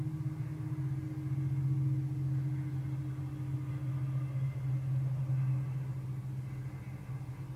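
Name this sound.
machine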